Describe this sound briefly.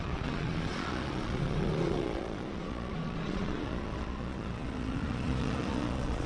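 A motor vehicle's engine running close by, with a dense rushing noise.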